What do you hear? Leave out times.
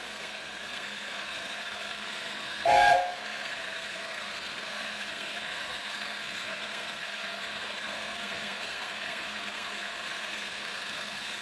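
Steady hiss of escaping steam from the LNER A4 Pacific steam locomotive 60009 Union of South Africa.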